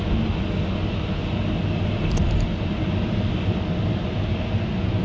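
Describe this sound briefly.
Road and engine noise inside a moving car: a steady low rumble with faint steady hums.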